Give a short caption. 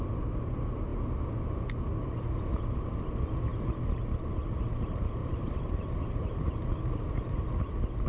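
A steady, loud machine drone with a constant hum over low rumbling noise, never letting up.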